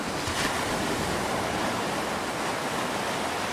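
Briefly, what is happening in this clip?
Ocean surf.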